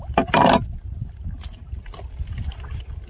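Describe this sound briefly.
Steady low rumble of wind and sea around a small fishing boat.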